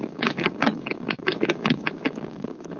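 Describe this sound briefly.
Rapid, irregular clicking and rattling inside a car's cabin as it coasts down after an autocross run.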